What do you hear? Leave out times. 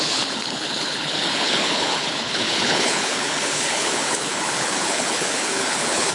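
Small Black Sea waves breaking and washing in at the shoreline: a steady surf.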